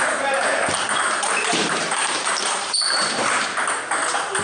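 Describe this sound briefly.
Table tennis ball clicking off rubber paddles and bouncing on the table, hit after hit in quick back-and-forth rallies.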